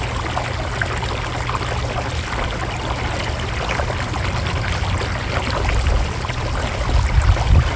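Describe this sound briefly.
Koi pond water running steadily with a continuous trickling and splashing, over a low rumble that swells now and then.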